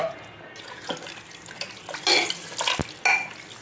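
Mutton pieces, onions and spices being stirred in water in a pressure cooker: irregular sloshing splashes and knocks against the pot, the sharpest knock about three seconds in.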